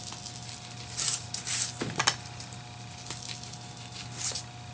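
Foam ink blending tool brushing distress ink onto the edges of a paper card: a few short, soft swishes a second or two in and one more near the end, over a faint steady hum.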